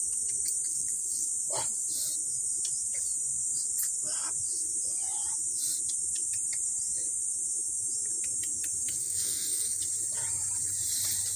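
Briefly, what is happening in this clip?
Steady high-pitched chorus of insects, crickets or cicadas, with scattered small clicks and rustles of leaves being handled.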